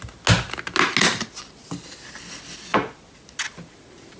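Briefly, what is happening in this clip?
Plastic back cover of a Cubot J3 Pro smartphone being pried off by hand: a run of sharp clicks and snaps as its clips let go, with scraping between them.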